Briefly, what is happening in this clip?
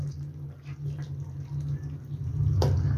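Thin curry gravy simmering in a nonstick pan and being stirred with a plastic spatula.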